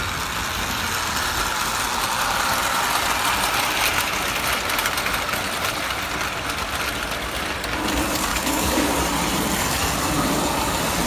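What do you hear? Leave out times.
American Flyer S-gauge model trains running on the layout's track loops, including a steam locomotive: a steady whir of the electric motors and the running noise of wheels on the rails.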